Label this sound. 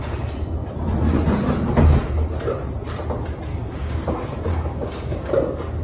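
dog bowl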